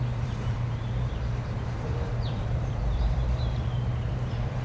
Downstairs is a repair shop, cars passing by, birds, airplanes... Nice spot! Recorded with a Perception 220, to a Fast-Track Pro on Logic.